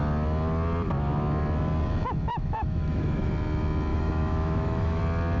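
Ducati Streetfighter V4 Lamborghini's V4 engine through a Termignoni titanium exhaust, accelerating hard with rising revs and upshifting about half a second in and again near the end. A short run of sharp exhaust cracks sounds partway through.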